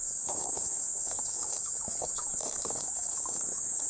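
Steady high-pitched chirring of a cricket chorus, with small water splashes and sloshing in the shallow river and one louder splash about two and a half seconds in.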